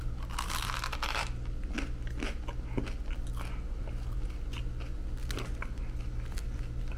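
A person biting into a piece of crusty homemade bread and chewing it close to the microphone: one crunchy bite about half a second in, then scattered crunching as she chews.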